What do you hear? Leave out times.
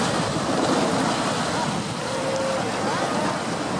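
Steady wash of surf and wind on the microphone, with faint chatter of people in the background.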